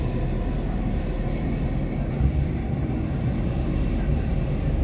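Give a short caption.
Interior running noise of a Stockholm metro C14 car under way: a steady low rumble of wheels on rail, with faint high squealing tones from the wheels.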